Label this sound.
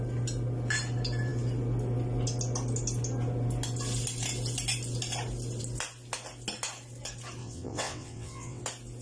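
cookware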